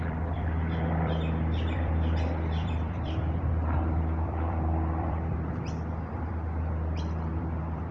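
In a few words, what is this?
ambient hum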